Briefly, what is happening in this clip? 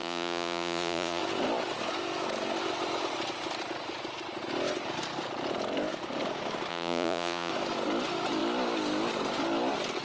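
Two-stroke Beta X-Trainer dirt bike engine running under the rider, its revs rising and falling over and over with the throttle.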